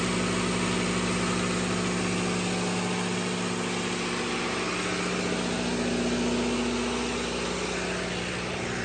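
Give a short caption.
A 60 kW standby generator's turbocharged engine runs steadily under heavy load during a load bank test.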